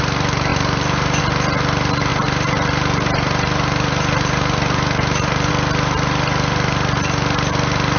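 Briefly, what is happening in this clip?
Walk-behind rotary lawnmower's small petrol engine, just started, running steadily at a constant speed with no misfire or stalling. The engine's broken flywheel and ignition-pickup mounts have been rebuilt with JB Weld, and the repair holds under running.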